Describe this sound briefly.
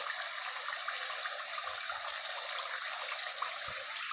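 Pot of chicken karahi cooking on a gas burner, giving a steady sizzling hiss.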